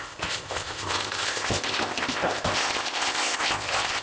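Plastic wrapping and cardboard packaging being handled and pulled open: a dense run of crinkles and small crackles.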